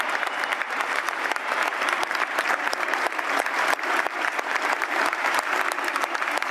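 A large stadium crowd applauding, with one person's hand claps close by as sharp, rapid claps over the crowd.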